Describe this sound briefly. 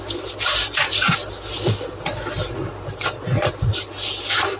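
Scattered soft knocks, clicks and rustling of things being handled close to the phone.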